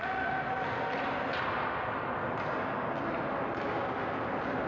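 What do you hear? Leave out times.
Ice hockey play in a rink: scattered sharp clacks and thuds of sticks and puck against the ice and boards.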